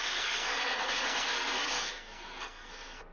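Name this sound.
tyre inflator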